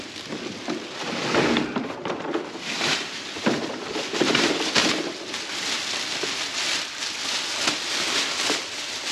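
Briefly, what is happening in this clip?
Plastic packaging bag crinkling and rustling as a portable fridge freezer is lifted out of its box and unwrapped, with an occasional knock or thunk.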